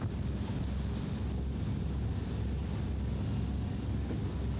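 Wind buffeting the microphone on a moving passenger boat's open deck, over the steady low rumble of the boat underway.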